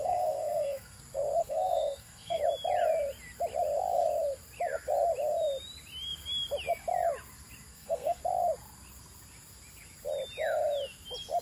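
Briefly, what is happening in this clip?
Spotted doves cooing over and over in short phrases of low, mellow coos. Between the coos, other birds give high, quick calls that slide downward in pitch.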